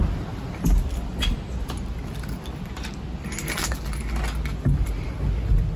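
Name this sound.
keys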